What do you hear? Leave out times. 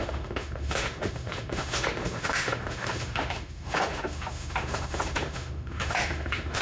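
Paper envelope being opened and its letter handled: irregular rustling and crackling of paper with a few sharper crackles scattered through.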